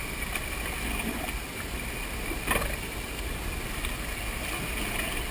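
Boat ambience on open sea: wind rumbling on the microphone over a steady sea hiss, with a single sharp click about two and a half seconds in.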